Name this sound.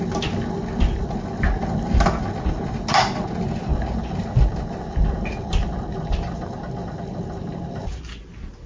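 simmering pot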